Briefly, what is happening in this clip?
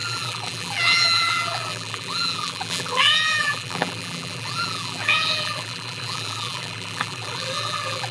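Ragdoll kittens mewing over and over, about a dozen short high calls, each rising and falling in pitch.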